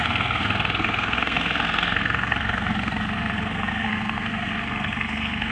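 Al-Ghazi tractor's diesel engine running steadily while it drags a rear blade over the field, becoming a little fainter from about two and a half seconds in as the tractor moves away.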